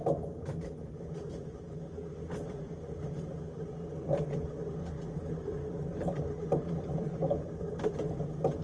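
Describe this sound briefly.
Electric tram running along the track: a steady motor and gear hum, with irregular clicks and knocks from the wheels on the rails.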